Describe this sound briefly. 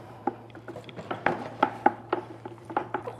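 Wooden paddle sticks knocking and scraping against the walls and bottoms of plastic five-gallon pails as epoxy resin and hardener are stirred by hand.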